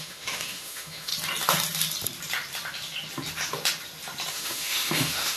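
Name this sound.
frying pan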